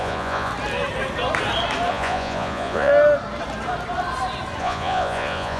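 Spectators' voices at a wrestling match, several people calling out at once, with one loud shout about two and a half seconds in.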